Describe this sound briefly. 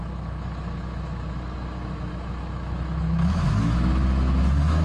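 Case 445 skid steer loader's diesel engine starting and running at idle.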